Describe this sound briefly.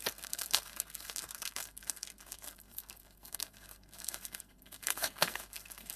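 Paper and plastic packaging crinkling and tearing as a new part is unwrapped by hand.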